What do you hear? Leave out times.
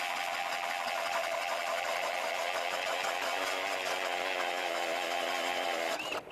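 Cordless drill turning an ice auger through lake ice. The motor first runs in rapid short stop-start bursts.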